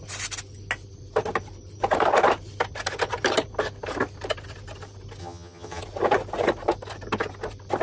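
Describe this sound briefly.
Irregular clicks, knocks and scrapes of plastic parts being handled as the cross-flow blower wheel is fitted back into a split air-conditioner's indoor unit. A faint steady low hum runs underneath.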